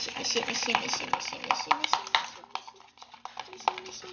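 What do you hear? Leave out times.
Metal spoon stirring and scraping sticky slime glue in a plastic bowl.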